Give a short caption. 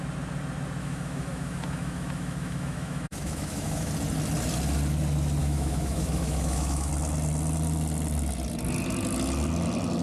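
Classic car and hot rod engines running with a deep, low note, revving up and down several times as the cars pull away.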